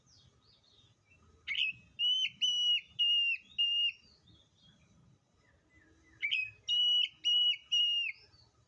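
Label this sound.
magpie-robin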